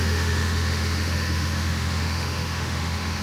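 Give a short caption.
An engine running with a steady low hum.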